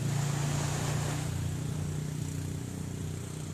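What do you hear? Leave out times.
An engine drones steadily at a low pitch.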